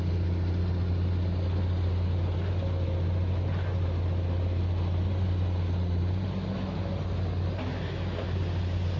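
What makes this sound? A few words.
truck engine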